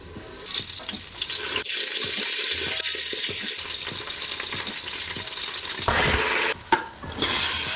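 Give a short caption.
Food sizzling in hot fat in an aluminium pot.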